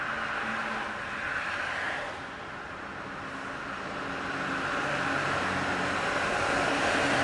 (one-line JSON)
{"title": "Facilities Services Complex, Austin, TX, USA - I-35 & Manor Thunderstorm Traffic", "date": "2015-06-28 12:32:00", "description": "Equipment: Marantz PMD661 and a stereo pair of DPA 4060s", "latitude": "30.28", "longitude": "-97.73", "altitude": "188", "timezone": "America/Chicago"}